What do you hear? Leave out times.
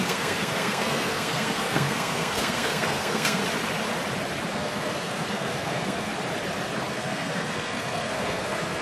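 A shallow forest stream running over rocks.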